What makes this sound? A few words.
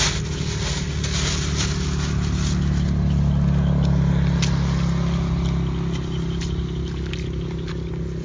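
engine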